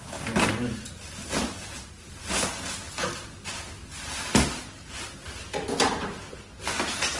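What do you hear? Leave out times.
Plastic wrap and bubble wrap crinkling and rustling as a steel motorcycle box bracket is cut free and unwrapped, with scissor snips and irregular light knocks from handling.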